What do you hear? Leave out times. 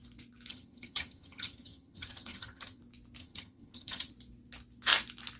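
Trading card pack wrapper crinkling and tearing as it is opened by hand: irregular crackles.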